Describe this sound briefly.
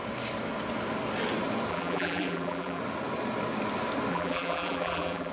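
Dal with dried red chillies boiling in a large aluminium pot on a burner, a steady hiss of bubbling. Scattered short knocks and clinks come through it.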